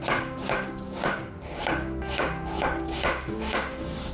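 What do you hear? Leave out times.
Chef's knife cutting peeled raw potatoes into chunks on a bamboo cutting board.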